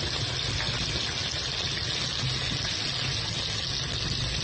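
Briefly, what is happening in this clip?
Steady sizzling and crackling of food frying in a karahi pan.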